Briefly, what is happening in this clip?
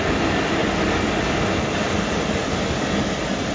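Class 66 diesel locomotive passing with a freight train.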